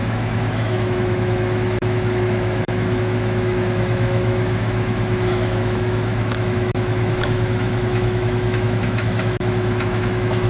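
A tree-felling crane's engine running steadily with a constant hum while the boom lowers a cut section of poplar. A few sharp clicks or knocks come about five and a half to seven seconds in.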